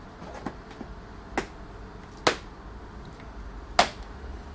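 Four sharp knocks of hard objects being set down or moved about in an open car boot, the last two the loudest.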